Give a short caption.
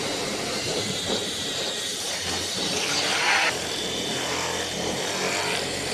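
Corded electric rotary polisher fitted with a sanding disc, running steadily while it sands paint off the steel top of a metal cabinet.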